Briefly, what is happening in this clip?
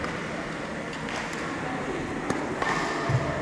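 Indistinct voices echoing in a large sports hall, with several sharp racket strikes on a shuttlecock during a badminton rally.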